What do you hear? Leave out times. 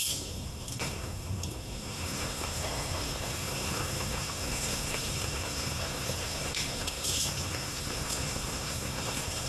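Flour-coated chicken pieces frying in hot oil in a skillet.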